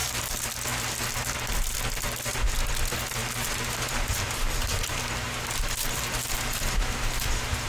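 Scattered light clicks and crackles of handling, irregular and close, over a steady low electrical hum.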